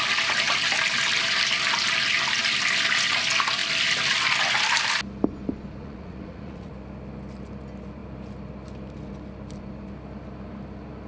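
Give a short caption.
Satsuma-age fish cakes deep-frying in hot oil.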